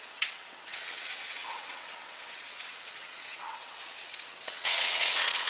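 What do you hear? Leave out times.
Pig jaw sizzling on a wire grill rack over charcoal as it is brushed with sauce.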